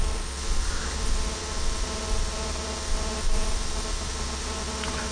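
Gusty wind buffeting the microphone in uneven surges, over a steady multi-toned hum.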